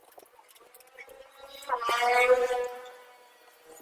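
A flying insect buzzing past close to the microphone: a steady high-pitched hum that swells about two seconds in and fades away over about a second.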